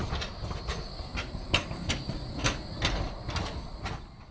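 Battery-powered tram passing close by, its wheels rumbling on the rails with a regular run of sharp clicks. The sound drops away suddenly about four seconds in as the tram clears.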